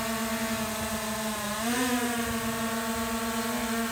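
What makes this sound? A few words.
drone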